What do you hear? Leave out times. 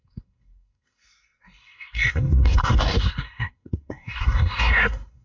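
Pet cat meowing over and over.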